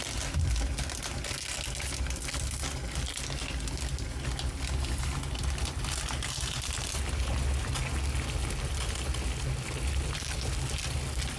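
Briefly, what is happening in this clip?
Water boiling hard in a stainless steel pot, a steady bubbling crackle.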